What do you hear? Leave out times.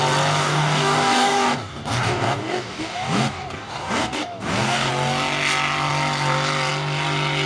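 Monster truck engines running hard and revving, the pitch repeatedly climbing and dropping between stretches of steady high revs.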